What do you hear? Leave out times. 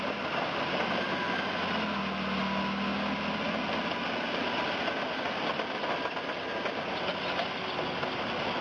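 Caterpillar D10 bulldozer's diesel engine working under load as it pushes dirt, its pitch rising and falling a couple of times.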